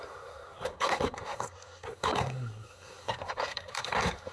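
Handling noise of a plastic-packaged model car: irregular clicks and knocks, the loudest about a second and a half and nearly two and a half seconds in.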